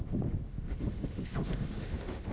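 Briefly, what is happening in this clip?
Wind buffeting the microphone on a small boat at sea, with a steady low rumble and a run of quick, irregular taps and knocks throughout.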